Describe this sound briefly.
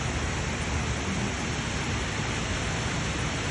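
Rain falling steadily over the city, an even hiss with a low, uneven rumble underneath.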